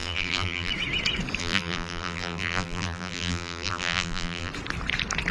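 Two cats eating wet cat food from a metal bowl right at the microphone: quick, irregular wet chewing and smacking clicks throughout.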